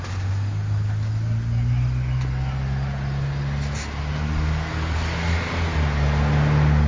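An engine idling steadily, a low hum that shifts pitch slightly a few times and grows louder near the end.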